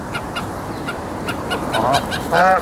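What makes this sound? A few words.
goose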